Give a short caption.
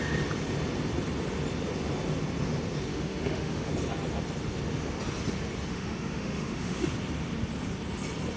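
Airport rail link electric train pulling out and running along the tracks: a steady rumble of wheels on rail.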